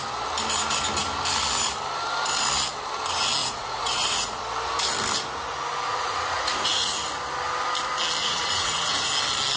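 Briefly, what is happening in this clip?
Angle grinder with its disc pressed against metal grille bars: a steady, loud grinding hiss over the motor's whine, which wavers in pitch as the disc bears on the metal.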